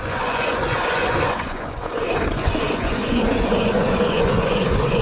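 Hand ice auger drilling into ice, its cutting blades grinding and scraping steadily as the handle is cranked round, easing off briefly about one and a half seconds in.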